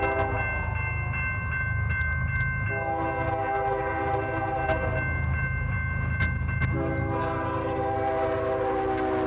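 Union Pacific freight locomotive's air horn sounding a crossing signal: a blast ending about half a second in, then two more long blasts about two seconds apart, the last held longest and sagging slightly in pitch as the train nears. A grade-crossing warning bell rings steadily throughout, over the low rumble of the diesel locomotives and train.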